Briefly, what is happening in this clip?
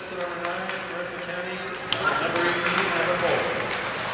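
Ice hockey rink ambience during play: skate blades scraping and sticks and puck clacking on the ice, with people talking in the background.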